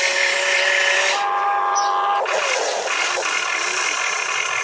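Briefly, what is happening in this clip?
Electric motors of an RC model excavator whining as it lifts its bucket of dirt and swings toward the dump truck, the pitch stepping up and sweeping as the arm and turntable move under load.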